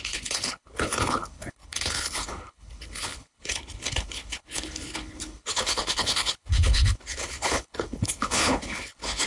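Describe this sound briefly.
Hook knife and carving knife shaving a wooden spoon: a run of short, faint scraping cuts through the wood, one after another.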